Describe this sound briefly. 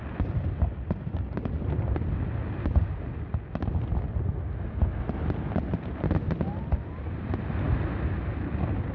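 Fireworks display: many sharp bangs and cracks of aerial shells launching and bursting in quick, irregular succession over a steady low rumble.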